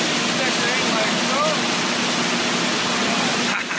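Steady loud rushing noise of a working oil drilling rig, with a low hum running under it.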